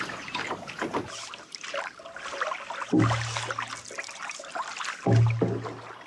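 Canoe being paddled on calm water: faint trickling of water along the hull, with two dull thumps about two seconds apart carried through the canoe's hull as the paddle strokes.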